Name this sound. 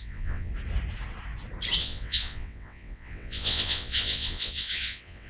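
animal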